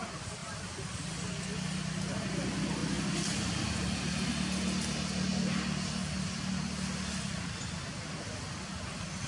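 A low, steady motor engine hum that swells through the middle and then fades again.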